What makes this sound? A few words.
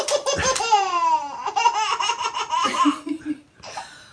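baby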